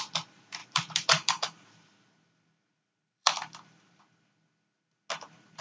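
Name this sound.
keyboard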